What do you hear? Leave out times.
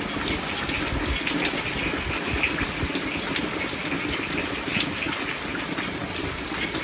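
Hard rain falling steadily.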